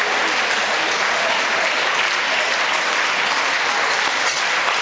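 Crowd of spectators applauding steadily.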